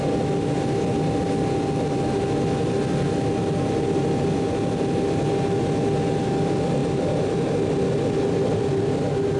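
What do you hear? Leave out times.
Steady roar of a Boeing 777-300ER's GE90-115B turbofan engines heard inside the cabin during the climb after takeoff: a deep rumble with a steady whine on top.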